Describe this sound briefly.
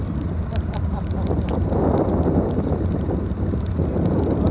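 ATV engine idling steadily while the machine stands still, with wind and rain buffeting the microphone and indistinct voices at times.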